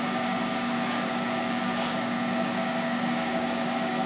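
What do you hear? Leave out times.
Refrigeration compressor of a home-built environmental chamber running with a steady, fridge-like hum.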